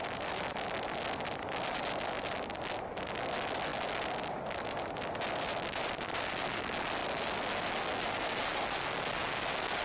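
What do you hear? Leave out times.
Wind rushing over the microphone of a moving Honda Deauville NT650V motorcycle, with the bike's V-twin engine running underneath.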